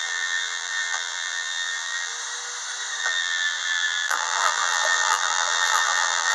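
Opel Corsa D 1.2 16V petrol engine turning over on its starter motor during a compression test, a steady mechanical whirr that grows louder and fuller about four seconds in.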